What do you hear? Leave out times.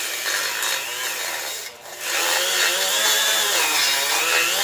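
Handheld rotary tool spinning a small wire brush against the finned cylinder of a 1930 Briggs & Stratton FH engine block, scrubbing off dirt.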